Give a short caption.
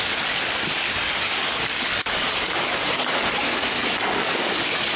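Water trickling and dripping in a cave: a steady hiss with many small scattered drips.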